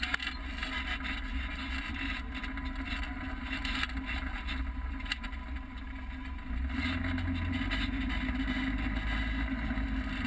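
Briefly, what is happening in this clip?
Polaris RZR side-by-side's engine running steadily while driving on a dirt trail, heard from inside the open cab.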